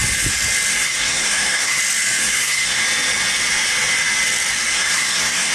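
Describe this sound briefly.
Electric motor spinning an abrasive sanding wheel with a steady whine and hiss.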